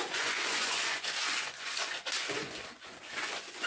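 Latex 260 modelling balloons rubbing and squeaking against each other and the hands as a bubble is pinch-twisted, with a short high squeak near the end.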